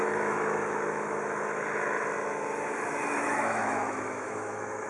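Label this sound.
motorcycle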